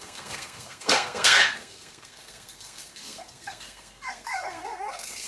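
Shiba Inu puppies scuffling around fabric play tunnels, with a loud noisy burst of scrambling about a second in. Near the end a puppy gives one wavering whine that falls in pitch.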